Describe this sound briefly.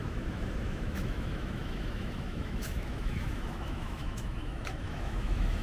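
Steady rumble of road traffic in a city street, with a few faint sharp clicks.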